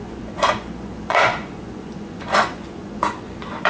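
Chef's knife slicing almonds on a wooden cutting board: about five separate knocks of the blade through the nut onto the board, spaced unevenly, the loudest about one and a half seconds in.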